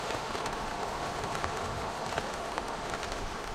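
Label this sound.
rain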